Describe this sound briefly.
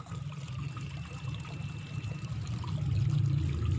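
Tap water running steadily into a large plastic tub, with scattered light clicks and scraping as a fish is cleaned on a board.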